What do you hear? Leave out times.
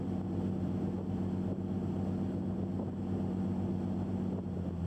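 A boat's engine running steadily under way, with wind buffeting the microphone and water rushing past the hull.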